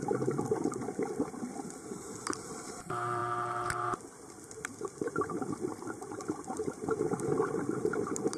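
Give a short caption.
Underwater sound picked up by a camera in its housing on a coral reef.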